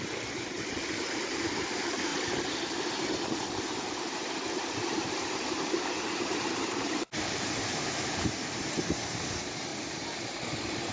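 Stream water rushing steadily over small rock cascades into pools. There is a brief break about six and a half seconds in, and the sound cuts out just before the end.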